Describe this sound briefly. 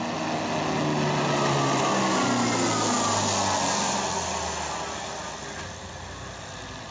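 Boxer eight-wheeled armoured vehicle driving past on a paved road.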